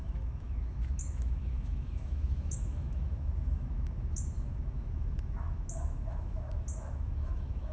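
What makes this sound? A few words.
animal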